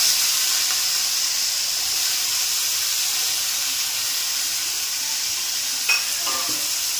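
Sliced red onions frying in oil in a stainless steel kadhai, a steady sizzle. A single sharp click about two-thirds of the way through.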